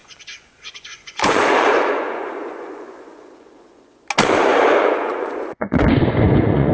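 Hunting gun fired three times at a capercaillie: sharp shots about one and a half seconds in, three seconds later, and a second and a half after that, each followed by a long echo fading through the forest.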